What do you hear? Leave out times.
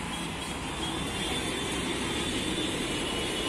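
Dense city traffic running steadily, with engines and distant horns.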